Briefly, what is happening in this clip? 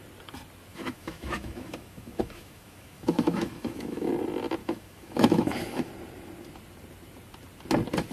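Soft handling noises from hands gripping and tugging at the plastic top plate of a budget briefcase-style turntable, which stays stuck in its case: a handful of quiet knocks and scrapes between near-silent stretches.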